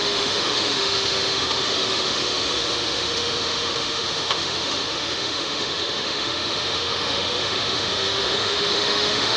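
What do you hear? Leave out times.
Ready-mix concrete truck's engine running, its pitch drifting slowly up and down as the rotating drum discharges concrete down the chute.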